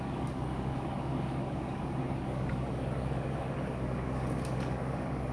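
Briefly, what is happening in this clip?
JCB backhoe loader's diesel engine running steadily at an even, unchanging pitch.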